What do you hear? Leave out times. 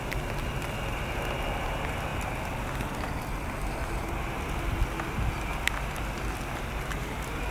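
Boeing 787-8 Dreamliner's turbofan engines running on the runway as a steady low rumble, with a faint rising whine part way through.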